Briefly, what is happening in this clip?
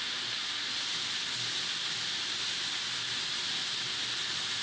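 Food frying in a pan on the stove, a steady sizzle.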